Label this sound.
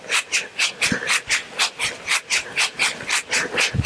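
shaker weights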